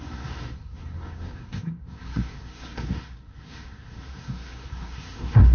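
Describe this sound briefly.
Bedding being handled as a bed is made: fabric rustling, with three dull thumps as pillows and the duvet are dropped onto the mattress.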